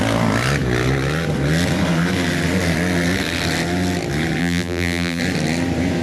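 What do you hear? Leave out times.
Racing ATV (quad) engines revving through mud, the engine note rising and falling continuously as riders work the throttle, with more than one machine at a time.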